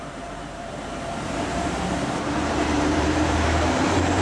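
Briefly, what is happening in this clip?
Road traffic.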